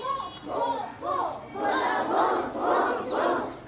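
A group of children shouting out together in a string of about six short calls, each rising and falling in pitch.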